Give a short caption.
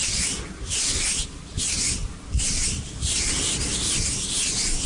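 Two palms rubbing together close to a microphone.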